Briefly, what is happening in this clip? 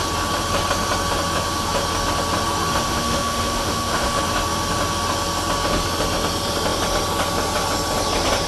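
Neato D7 robot vacuum running, a steady fan hiss with a thin whine, as it keeps circling in the same spot, stuck in a loop.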